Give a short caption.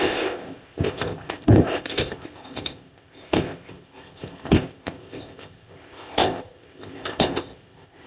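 Wilton 9300 bullet bench vise being cranked by hand: the steel sliding T-handle knocks and clacks against the cast-iron screw hub as the jaws close and open again.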